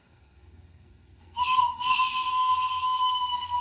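Handheld wooden train whistle blown in a short blast and then a longer one of about two seconds, sounding several steady tones together.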